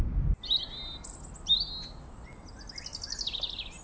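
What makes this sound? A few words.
birds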